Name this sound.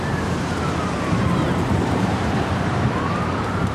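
siren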